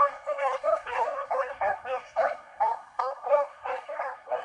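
A pack of beagles baying as they run a rabbit's scent trail. Several hounds' short rising-and-falling calls overlap at about three a second and ease off just before the end.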